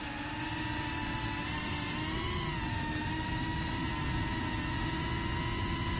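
FPV quadcopter's brushless motors and propellers whining steadily, recorded on its onboard camera, with a slight rise and fall in pitch about two seconds in.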